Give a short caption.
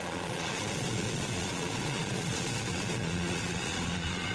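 A film's opening-title soundtrack playing over cinema speakers: a loud, steady, low rumbling roar, recorded on a phone in the hall.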